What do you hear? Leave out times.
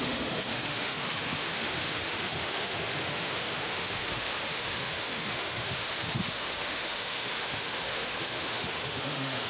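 Heavy rain pouring steadily on a wet street and pavement.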